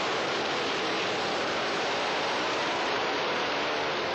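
Two vintage racing motorcycles running at speed, passing close and pulling away down the track with a loud, continuous engine note.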